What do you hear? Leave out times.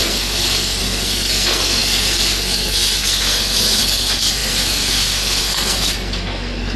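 Fire hose spraying a water jet onto burning rubbish bins: a steady hiss of spray and steam, with a few short knocks and a steady low hum beneath.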